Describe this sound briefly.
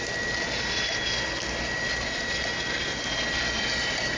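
Dusty carbon char and small chunks trickling and pattering out of a tilted pyrolysis reactor drum into a foil tray.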